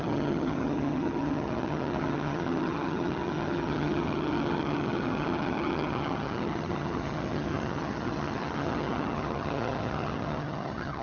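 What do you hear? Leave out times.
Fire engines responding with sirens through city traffic, heavy engine and road noise under a slowly wavering siren tone.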